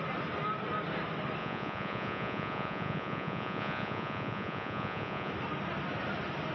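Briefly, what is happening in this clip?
Steady, even machinery noise of a garment factory floor, with a faint babble of distant voices mixed in.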